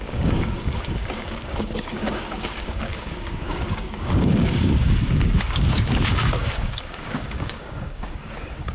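Mountain bike riding a dirt singletrack: tyres rolling and wind rumbling on the microphone, with scattered short clicks and rattles from the bike, louder from about halfway through.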